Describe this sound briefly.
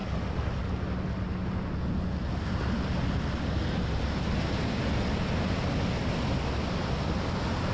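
Ocean surf breaking and washing up the sand, a steady rushing that swells and eases as each wave comes in, with wind buffeting the microphone.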